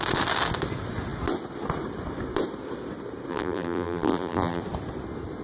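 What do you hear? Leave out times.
Aerial fireworks display.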